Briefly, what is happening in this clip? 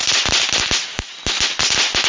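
Winda 'Noisy Boys' ground firework going off, a dense, irregular stream of sharp crackles and pops over a hiss of burning composition.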